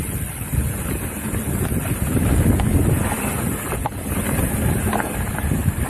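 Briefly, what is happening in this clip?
Wind buffeting the helmet-mounted camera's microphone, with mountain bike tyres rumbling over a dirt and gravel trail on a descent and a few light clicks from the bike.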